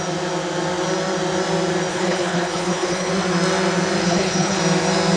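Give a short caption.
Yuneec multirotor drone's electric motors and propellers whirring steadily as it hovers low just after takeoff: a steady hum with overtones, growing slightly louder.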